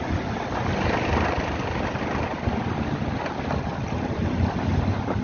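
Motorcycle engine running at a steady cruising speed, heard from the rider's seat with road and wind noise on the microphone.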